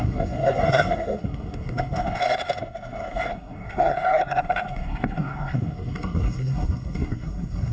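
Bicycle brakes squealing in three or four drawn-out, high tones as the cyclocross bikes slow hard for a turn, over steady rolling and wind noise.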